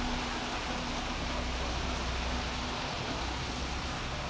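Steady rushing background noise with no single clear source, heaviest in the low end, with a faint hum that fades out about halfway through.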